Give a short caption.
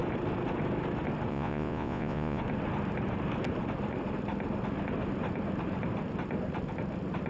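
Vehicle engine and road noise heard from an onboard camera moving along a village street.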